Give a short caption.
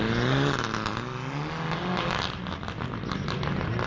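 Rally car engine revving hard as the car accelerates out of a hairpin, its pitch climbing in steps through quick gear changes.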